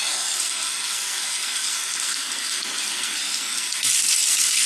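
Water from a tap running steadily into an empty plant pot, getting louder about four seconds in.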